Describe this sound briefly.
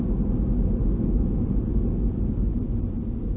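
Road and engine noise inside a moving car's cabin.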